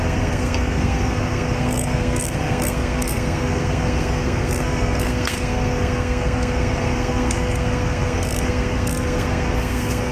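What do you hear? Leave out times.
Steady machinery hum throughout.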